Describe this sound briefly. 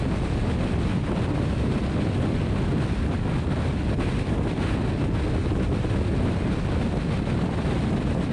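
Steady wind noise on the microphone over the road and engine noise of a moving car, an even rush with no breaks.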